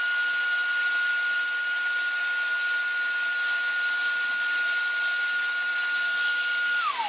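Vacuum cleaner running steadily, its nozzle sucking dirt and cockroach eggs off an induction cooker coil, with a steady whine above the rush of air. Near the end the whine drops in pitch and the sound cuts off.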